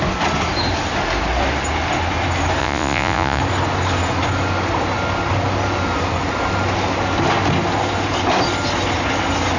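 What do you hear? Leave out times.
Heavy earthmoving machinery engines running steadily, with a reversing alarm beeping in short repeated tones at intervals.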